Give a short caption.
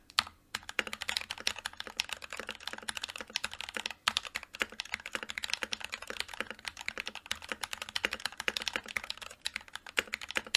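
Fast typing on an NK65 Milkshake Edition mechanical keyboard: prelubed NK_ Silk Yellow linear switches under PBT Cherry-profile keycaps, in a polycarbonate case with an aluminium plate. One sharp click comes first.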